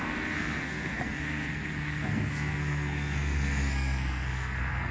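A steady low engine drone with a hiss over it.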